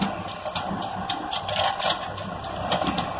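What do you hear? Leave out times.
Aluminium foil on a baking tray crinkling in irregular sharp clicks as marinated soya chaap and mushroom pieces are set down on it by hand.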